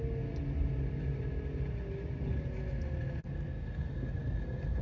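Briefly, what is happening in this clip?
Car driving along a city street: a steady low rumble of engine and road noise, with the engine's pitch rising and falling as the car speeds up and slows.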